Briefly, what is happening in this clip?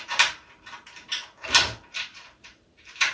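Small metal fittings and parts clicking and clinking against the stainless-steel drum of a Titan wet/dry vacuum as they are handled and fitted.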